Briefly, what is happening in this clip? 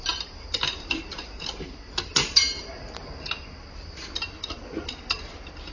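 Irregular light metallic clicks and clinks of metal tools and parts being handled, over a low steady hum.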